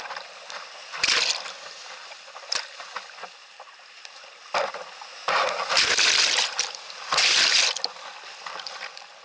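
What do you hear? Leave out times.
Whitewater rushing around a kayak, heard on a boat-mounted camera, with repeated loud splashes of water hitting the bow and the microphone as it runs a steep rapid.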